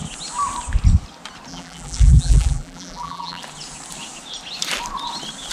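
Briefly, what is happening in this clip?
Scratchy rustling and small clicks as a mesh yabby net and its catch are handled.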